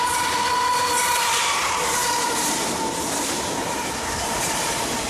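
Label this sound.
freight train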